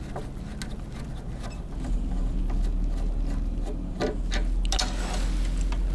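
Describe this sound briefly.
Hand screwdriver loosening the screw that holds a roller shade's child-safe chain tensioner to the window frame: faint scattered clicks and scrapes.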